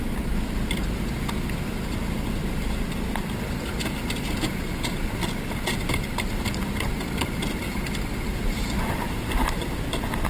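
Scattered clicks and knocks of fishing gear handled in a small open fishing boat, several in quick succession around the middle and a few more near the end, over a steady low rumble of water and wind around the boat.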